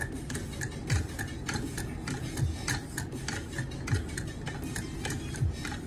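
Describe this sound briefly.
A KME guided sharpener's stone carrier with oiled abrasive film being stroked back and forth along a knife edge. The strokes make small scraping clicks.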